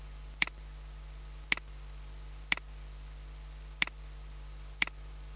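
Five sharp computer mouse clicks about a second apart, over a steady low electrical hum.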